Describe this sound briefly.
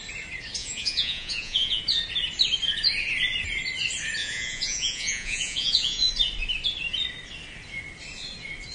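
Many small birds chirping and twittering in a dense, continuous high chatter.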